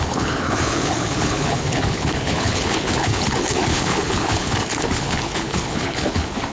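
Horse cantering on an arena surface, hoofbeats growing louder as it passes close by about halfway through, then fading as it moves away.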